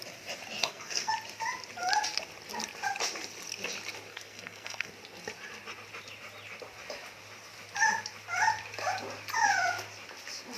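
Rottweiler puppies whimpering: short, high squeaks, some sliding up or down in pitch, in a cluster about one and a half seconds in and again around eight and a half to nine and a half seconds in.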